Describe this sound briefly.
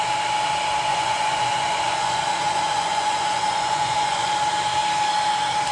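Electric heat gun blowing hot air to shrink heat-shrink tubing over freshly soldered battery leads.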